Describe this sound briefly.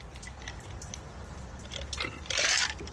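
A man gulping ice water from a glass.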